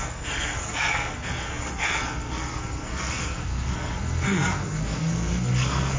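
A man breathing hard in short, sharp exhales, about two a second, while doing crunches. In the last couple of seconds a motor vehicle's engine hum comes up underneath and rises in pitch.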